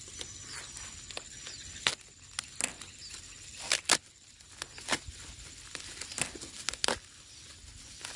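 Black plastic mailer wrapping torn and crinkled open by hand, with several sharp rips and crackles at irregular moments.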